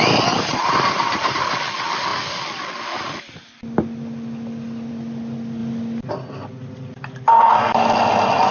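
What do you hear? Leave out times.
Electric drill with a Forstner bit boring into a thick wooden disc, in several runs with short pauses between them.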